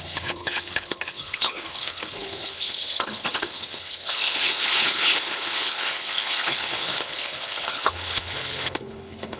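Canned sardines in tomato sauce, with sautéed onion and garlic, sizzling loudly in a hot wok, while a ladle scrapes and clicks against the pan as it stirs. The sizzling dies down about eight and a half seconds in.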